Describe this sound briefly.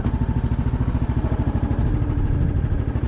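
Ride-on lawn mower's engine running steadily as the mower is driven across grass and onto aluminium loading ramps.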